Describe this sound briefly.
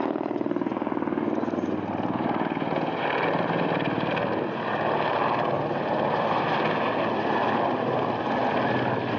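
Eurocopter Super Puma military helicopter flying a low display.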